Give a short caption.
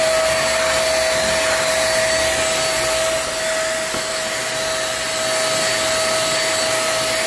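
Philco stick vacuum cleaner running steadily with a constant high whine, its motor working again now that the faulty on/off switch has been replaced.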